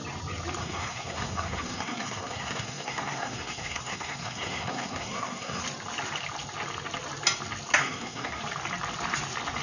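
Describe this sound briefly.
A thin curry bubbles in a metal kadai while a metal spatula stirs it, scraping and clinking against the pan.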